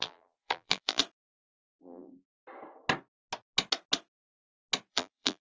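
Small magnetic balls clicking sharply as they snap together, about a dozen clicks in quick irregular clusters. Twice, briefly, a softer rattling sound of the balls shifting comes between the clicks.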